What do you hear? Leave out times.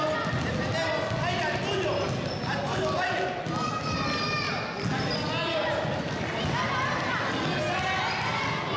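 Basketball bouncing on a hard sports-hall court during a children's game, under constant overlapping shouts and calls from players and spectators, echoing in the large hall.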